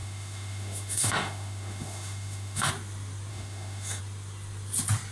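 Kitchen knife chopping broccoli on a cutting board: a few slow, separate chops, one of them a quick double.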